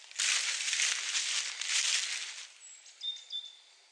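Footsteps crunching through dry fallen leaves for about two and a half seconds, then a few high, thin bird calls near the end.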